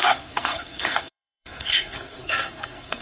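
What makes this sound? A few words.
spatula stirring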